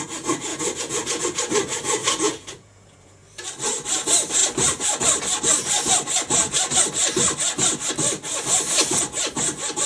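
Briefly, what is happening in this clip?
Hand bow saw cutting a thick wooden bass guitar body blank, in steady back-and-forth strokes.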